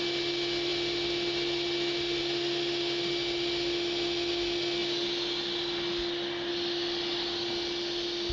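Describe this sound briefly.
SCM SC 1 Genius sliding table saw running with its blade spinning, a steady hum and hiss, as a panel on the sliding carriage is fed through to be cut.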